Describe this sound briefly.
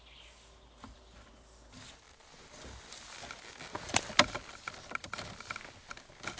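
Thin branches rustling, creaking and clicking as they are woven between upright stakes into a wattle wall.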